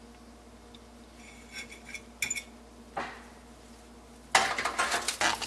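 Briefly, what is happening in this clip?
Metal utensils clinking and scraping against a foil-lined metal baking tray and a plate as baked chicken and vegetables are served.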